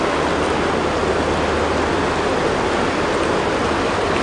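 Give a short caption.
Steady rush of flowing stream water.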